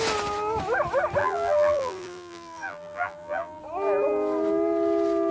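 A pack of grey wolves howling in chorus, several voices at different pitches overlapping. The first half has short wavering, quavering calls; from about three and a half seconds in, several long steady howls are held together.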